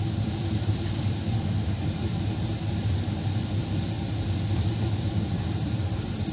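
Steady cabin noise of a jet airliner in flight, heard from inside the cabin: a low, even engine drone under a constant airflow hiss.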